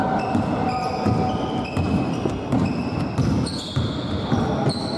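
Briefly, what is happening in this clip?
Basketball game play in a large gym: a basketball bouncing on the hardwood floor, sneakers squeaking in short high chirps, and players calling out, echoing in the hall.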